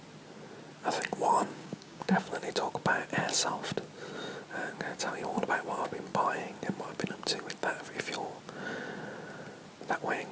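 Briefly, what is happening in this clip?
A man whispering, speaking in short phrases with pauses.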